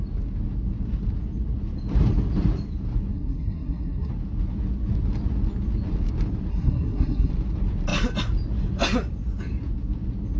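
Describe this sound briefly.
Steady low rumble of a vehicle driving along a village road, engine and road noise heard from the moving vehicle.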